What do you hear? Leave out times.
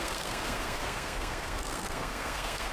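Surf washing against jetty rocks with wind buffeting the microphone, with a few light high ticks now and then.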